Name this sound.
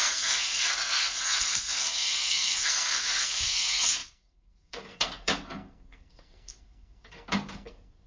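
air blow gun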